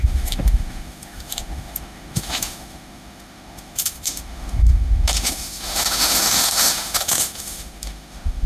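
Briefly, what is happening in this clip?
Dry brush crackling and rustling in bursts as it is handled and gathered, with scattered sharp snaps and a few low thuds.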